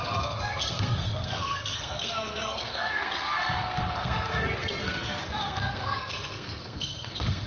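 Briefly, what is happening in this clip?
A basketball being dribbled and bounced on a hardwood gym floor in a game, with shouts and talk from players and spectators around it in the gymnasium.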